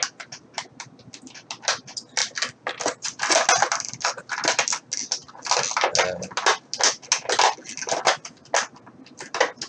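Clear plastic packaging crinkling and crackling in the hands as an action figure's blister tray and plastic bag are handled, a quick irregular run of crackles and clicks.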